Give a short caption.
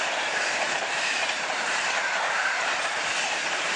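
Passenger train of grey steel SJ coaches passing close by at speed: a loud, steady rolling noise of wheels on the rails.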